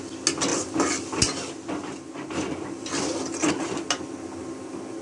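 Flat metal spatula scraping and knocking against a metal cooking pan while stirring fried onions and spice paste, in irregular strokes that stop a little after three and a half seconds in.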